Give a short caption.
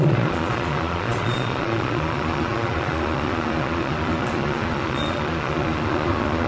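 Kone EcoDisc machine-room-less traction elevator car travelling down, a steady hum inside the cab.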